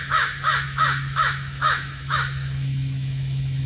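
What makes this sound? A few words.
crow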